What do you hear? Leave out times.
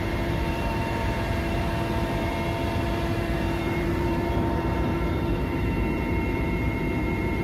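Helicopter in flight heard from inside the cabin: loud, steady engine and rotor noise with a constant whine over it.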